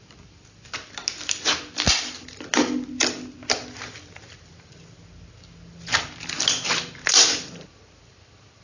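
White slime squished and poked by fingers in a glass dish, giving sticky clicking pops and crackles as air pockets burst. It comes in two flurries, with one sharp pop about two seconds in.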